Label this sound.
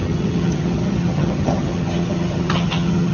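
machine hum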